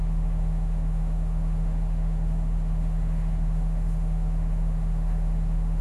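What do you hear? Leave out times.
Bus engine idling steadily, heard from inside the cabin while the bus stands still.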